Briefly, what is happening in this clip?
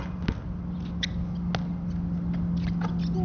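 A basketball bouncing on a hard outdoor court in sharp single bounces.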